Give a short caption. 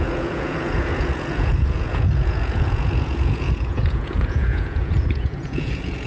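Wind rushing over the microphone of a moving bicycle, with a vehicle passing on the road.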